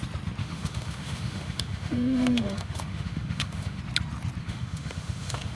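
A child's short vocal sound, a brief hum-like syllable that falls slightly in pitch, about two seconds in, over a steady low rumble with scattered small clicks from handling the peppers and the bottle.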